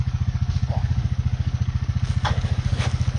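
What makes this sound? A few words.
ATV engine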